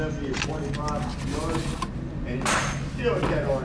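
Pistol magazines and a handgun being handled on a wooden shooting bench: a sharp knock right at the start and a louder, short clatter about two-thirds of the way in, with people talking.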